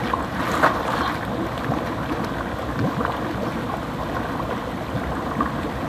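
Hot tub jets churning the water: a steady bubbling rush, with a faint steady hum under it.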